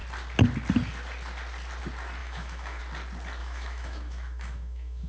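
Handheld microphone handling noise as the mic is passed: one loud knock about half a second in, a couple of softer knocks after it, then faint shuffling and footsteps.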